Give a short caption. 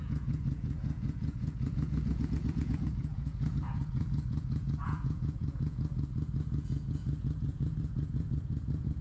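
Yamaha V-Max 1200's V4 engine running at low revs through a handmade custom exhaust, a steady rapid exhaust pulse with a few short clunks.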